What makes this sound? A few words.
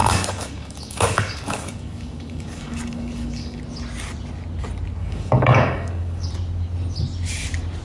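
meat grinder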